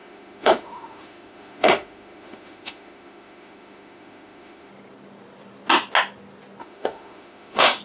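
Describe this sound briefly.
Sharp plastic-and-metal snaps as the plastic front and stainless steel back of a 3rd-generation Apple iPod are pressed together and its clips catch.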